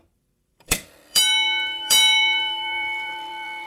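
Edwards 323D 10-inch single-stroke fire alarm bell struck twice, about three-quarters of a second apart, each stroke ringing on and slowly fading: a coded pull station coding out two rounds. A sharp click from the pull station's mechanism comes just before the first stroke.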